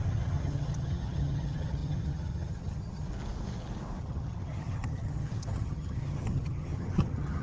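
Wind buffeting the microphone outdoors, a steady low rumble, with a few sharp clicks in the second half, the loudest about six and a half seconds in.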